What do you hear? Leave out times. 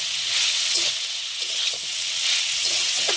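Jackfruit curry sizzling in a metal kadhai while a spatula stirs and scrapes it, with frequent clicks and knocks against the pan.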